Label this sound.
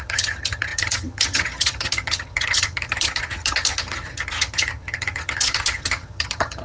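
spray can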